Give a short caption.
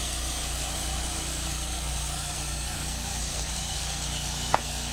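Portable engine-driven band sawmill running, its blade cutting lengthwise through a large squared log with a steady hum and a high hiss.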